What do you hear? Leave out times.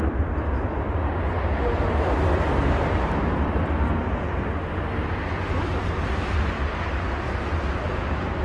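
Airbus A330-300 jet engines (Rolls-Royce Trent 700 turbofans) at take-off thrust during the take-off roll, a steady low rumble.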